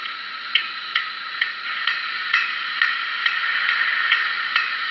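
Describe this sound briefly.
Hand hammer striking a glowing hot steel flower blank held in tongs on an anvil.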